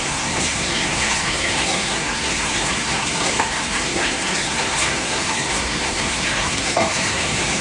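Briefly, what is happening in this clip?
Aquarium air bubbles and filter water: a steady bubbling, trickling water sound.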